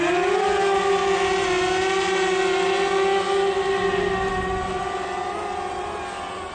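Small quadcopter drone's propellers spinning up with a quick rising whine as it lifts off from a hand, then a steady high-pitched buzz as it climbs and hovers, easing off slightly toward the end.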